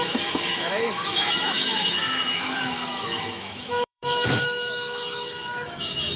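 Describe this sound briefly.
Car horns honking in a street motorcade, one horn holding a long steady note, with voices mixed in.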